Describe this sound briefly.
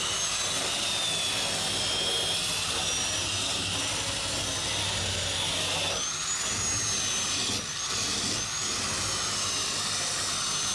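Corded handheld electric disc tool grinding old paint off an aluminum boat hull: a steady motor whine whose pitch wavers up and down as the disc is pressed onto the metal and eased off.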